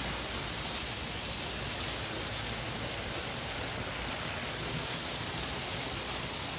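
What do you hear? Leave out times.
Steady rushing of flowing water from an exhibit's waterfall or stream.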